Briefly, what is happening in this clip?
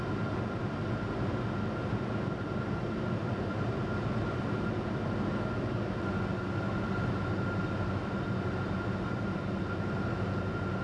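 Steady drone of a Robin DR400's piston engine and propeller in flight, heard from inside the cockpit, with a thin steady high tone running over it.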